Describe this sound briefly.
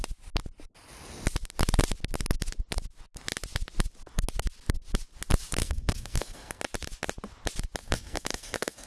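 A long strip of firecrackers going off in a rapid, continuous string of loud cracks and bangs. It starts abruptly and keeps going with only momentary dips.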